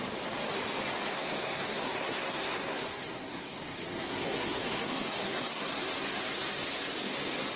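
Anar (flower pot) firework spraying a fountain of sparks with a loud, steady rushing hiss. The hiss eases briefly around the middle, surges again, and dies away near the end.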